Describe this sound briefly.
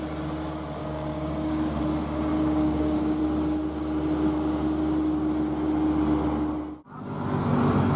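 Diesel engine of a loaded Mitsubishi Canter dump truck pulling up a hill, a steady even drone.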